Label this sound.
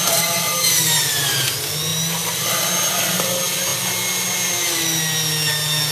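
juicer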